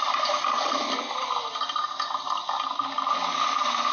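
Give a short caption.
Coffee machine running: a steady watery hiss.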